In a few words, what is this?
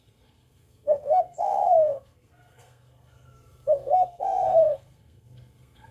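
dove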